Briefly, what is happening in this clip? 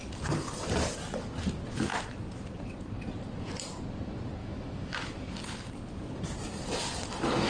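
Hands opening a cardboard box: scraping and rustling of cardboard flaps and packing tape.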